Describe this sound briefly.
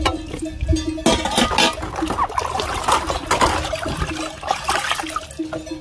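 Dishes being washed by hand in a plastic basin of water: water splashing and sloshing while ceramic mugs and enamel plates clink and knock against each other, with a few sharp clinks standing out.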